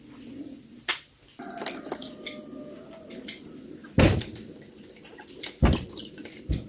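Water from a tank's tap splashing into a plastic basin as a tomato is washed by hand. There are a few sharp splashes and knocks, the loudest about halfway, and a hissing rush of water near the end.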